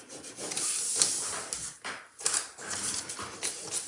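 Ink-soaked pad scrubbing and dabbing green ink into the textured surface of a collagraph plate: a soft rubbing hiss, then a run of quick short dabs in the second half.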